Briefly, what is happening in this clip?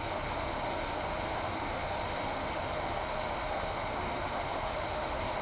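Cummins ISX15 inline-six diesel engine running steadily at one speed, with a steady high-pitched whine over it.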